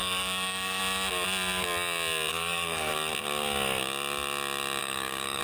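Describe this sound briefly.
Racing kart's single-cylinder two-stroke engine running at high revs, its pitch dropping for each corner and climbing again on the straights, several times over.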